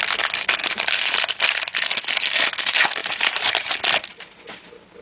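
Wrapper of a trading-card pack crinkling and crackling as it is opened and crumpled by hand, dense for about four seconds, then dying away.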